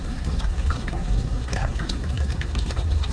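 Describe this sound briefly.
Water trickling and pouring steadily, with many small drips and splashes ticking through it.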